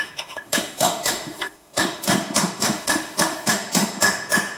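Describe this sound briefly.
Ball-peen hammer striking a metal drift held against the inner race of a roller bearing, driving the bearing onto a Farmall H transmission countershaft.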